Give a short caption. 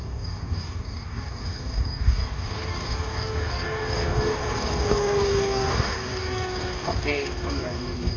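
Radio-controlled P-38 Lightning model airplane making low passes.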